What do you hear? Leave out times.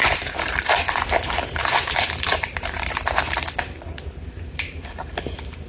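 Crinkling and rustling of a small plastic blind-bag wrapper being worked open by hand.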